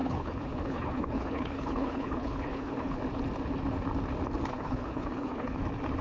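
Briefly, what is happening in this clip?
Riding an e-mountain bike on Wolfpack Enduro tyres: a steady hum from the bike under way, with wind buffeting the microphone and low rumble.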